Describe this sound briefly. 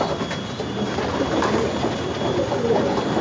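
Domestic pigeons cooing, in two louder spells.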